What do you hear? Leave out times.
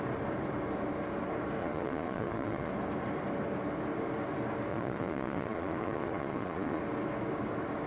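Axelson gear-head engine lathe running steadily, with a loud even mechanical drone carrying several steady tones.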